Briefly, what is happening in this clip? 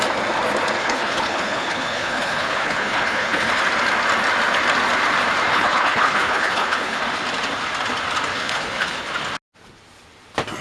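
Model trains running along the track: a steady running noise of wheels and motors with frequent small clicks.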